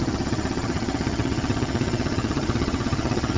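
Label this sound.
engine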